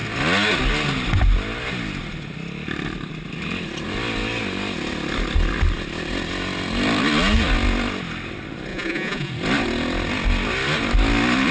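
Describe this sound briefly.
KTM four-stroke motocross bike engine revving up and falling back again and again as it is ridden hard over a dirt track, heard through a helmet camera with a steady rush of wind. Short thuds from the suspension bottoming over bumps and landings come several times.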